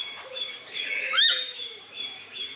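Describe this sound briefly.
Caged lories calling.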